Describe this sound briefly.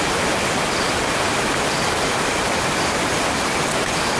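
Steady hiss of background noise.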